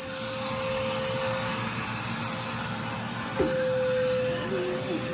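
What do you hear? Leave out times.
Upright bagless vacuum cleaner running steadily as it is pushed over carpet, its motor holding one steady whine.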